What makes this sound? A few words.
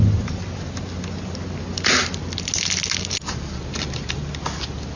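slime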